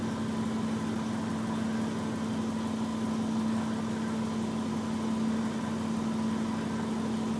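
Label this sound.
bus engine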